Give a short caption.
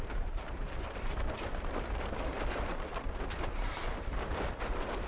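Wind blowing across the camera's furry microphone windscreen: a loud, continuous low rumble of buffeting, with short sharp rustles and snaps breaking through it.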